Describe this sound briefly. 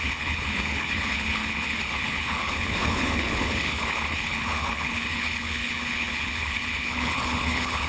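Steady wind and road noise from a Yamaha Thundercat motorcycle at motorway speed, with its inline-four engine running underneath and its pitch drifting slightly up and down a few times.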